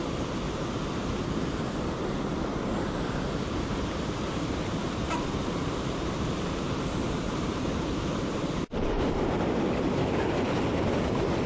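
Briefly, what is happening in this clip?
River current rushing, a steady noisy rush of water.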